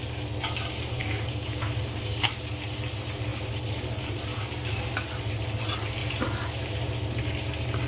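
Food sizzling steadily in hot oil on a gas stove: an omelette frying on a flat iron griddle beside a pan of deep-frying oil. A single sharp tap comes about two seconds in.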